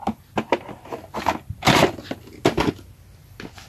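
Plastic VHS cassettes and cases being handled: a string of small clicks and knocks, the loudest about two seconds in.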